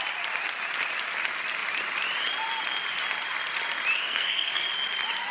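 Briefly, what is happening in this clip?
Cinema audience applauding steadily and densely, welcoming a guest onto the stage.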